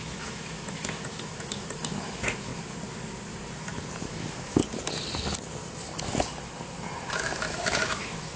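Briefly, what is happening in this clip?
Light metallic clicks and taps as a sheet-steel sink mounting clip and its screw are handled and fitted against the rim of a composite sink.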